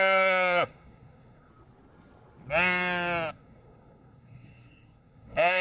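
Sheep bleating: three bleats of under a second each, about three seconds apart, the last one near the end.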